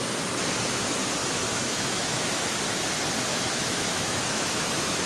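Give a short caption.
Steady rush of a waterfall and its rocky stream, an even roar of falling and flowing water.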